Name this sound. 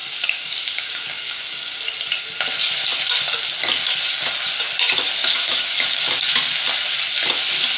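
frying onions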